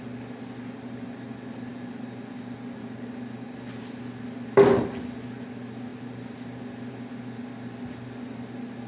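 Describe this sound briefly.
Steady mechanical hum of a running appliance.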